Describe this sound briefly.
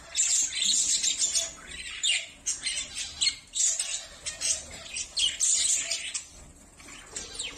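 Flock of budgerigars chattering with rapid, high-pitched chirps and squawks that come in bouts, with short lulls between them.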